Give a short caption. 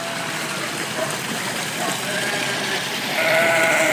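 Sheep bleating, many short calls one after another, over a steady hiss.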